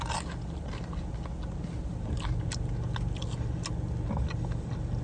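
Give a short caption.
A person biting into and chewing a slice of cheese pizza, with scattered small mouth clicks, over a faint steady low hum.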